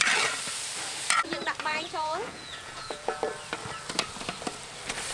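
Metal spatula scraping and tapping against a large wok while diced carrots and green beans sizzle in oil. A brief animal call cuts in about one and a half seconds in.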